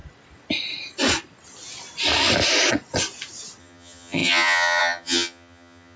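A woman sniffling and breathing hard through her nose in three short bursts a second or two apart, the sniffles of someone crying.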